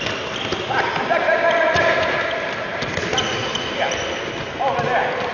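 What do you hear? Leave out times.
Handballs bouncing and thudding on a wooden sports-hall floor in a large hall, with repeated short impacts throughout and players' voices behind them.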